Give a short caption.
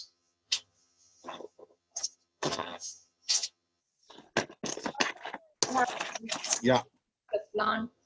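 Pieces of charcoal and small stones clicking and rattling in irregular handfuls as they are dropped and mixed into an orchid planting cone.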